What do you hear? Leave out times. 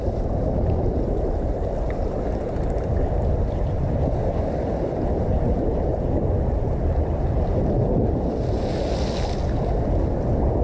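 Strong wind buffeting the microphone as a steady low rumble, over sea waves washing against the rocks below.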